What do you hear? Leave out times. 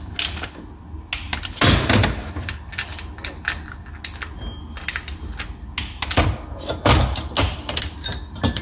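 Ratchet of a torque wrench clicking in irregular runs as the timing chain cover bolts are tightened to 114 inch-pounds, with a few louder single clicks now and then.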